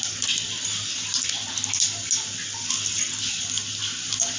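A bay leaf and whole spices frying in hot oil in a kadai: faint sizzle with scattered small crackles and pops at irregular moments.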